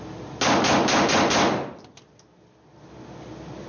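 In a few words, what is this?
pistol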